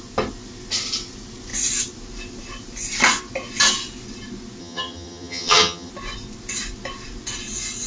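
A spatula scraping and knocking against a frying pan as fried onion and coconut are scraped out into a plastic blender jar: a string of short scrapes and taps, with one sharp knock about five and a half seconds in, the loudest.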